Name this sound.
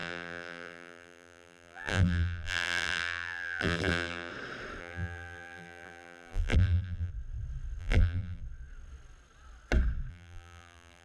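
fireworks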